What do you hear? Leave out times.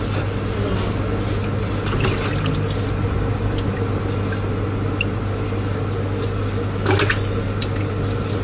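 Hands rubbing and massaging raw chicken pieces in a bowl of water in a sink.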